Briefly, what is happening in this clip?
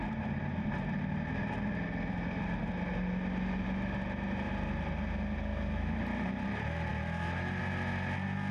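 Dirt-track pro stock race car's engine running hard at racing speed.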